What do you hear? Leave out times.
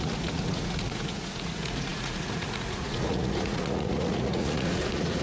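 Steady rain falling, with scattered drops ticking, and two long rolls of thunder.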